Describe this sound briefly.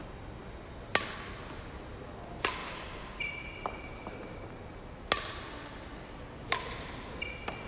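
Badminton racket striking a shuttlecock again and again in a drill.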